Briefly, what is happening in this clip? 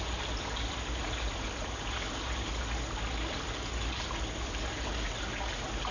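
Steady chorus of night insects, a constant high trill, over a low steady rumble, with faint scattered crackles from a small wood fire.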